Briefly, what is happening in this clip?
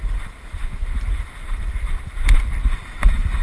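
Wind buffeting the microphone outdoors, an uneven low rumble over a steady hiss, with scattered sharp clicks at irregular intervals.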